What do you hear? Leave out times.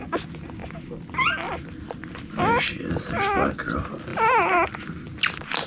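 Newborn Irish setter puppies squeaking and whimpering while they nurse: a string of short, wavering high cries, several overlapping, with scattered small clicks between them.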